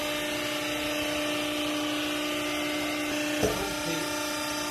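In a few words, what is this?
hydraulic baler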